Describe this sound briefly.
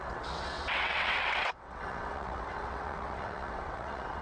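GE diesel locomotives (an ES44DC leading a C40-8W and a C40-9W) running at the head of a freight train, their engines giving a steady rumble.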